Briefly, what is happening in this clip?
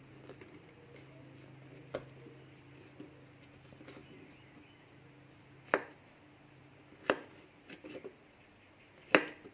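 Miniature metal cleaver chopping vegetables on a small wooden board.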